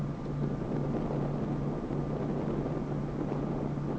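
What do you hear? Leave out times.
Wind and road noise from a moving car, picked up by a camera mounted outside on the car's roof: a steady rushing over a constant low hum, swelling a little now and then.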